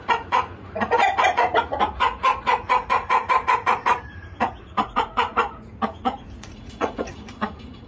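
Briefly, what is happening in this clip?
Gamefowl chickens clucking in repeated quick runs of short clucks.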